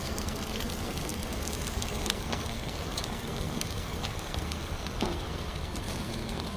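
Charcoal fire and meat roasting on a vertical spit: a faint steady hiss of sizzling with scattered small crackling pops.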